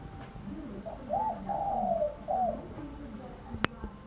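A dove cooing in three low notes, the middle one longest. A single sharp click comes just before the end.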